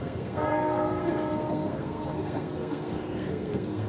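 A bell struck once about half a second in, its ring holding and fading over a couple of seconds, over the murmur of a crowd.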